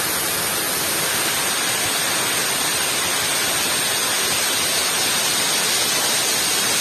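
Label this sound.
water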